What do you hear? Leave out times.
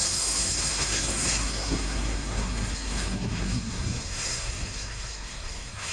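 Yellow DB track-measurement train rolling past close by, its coaches' wheels and bogies rumbling loudly over the rails.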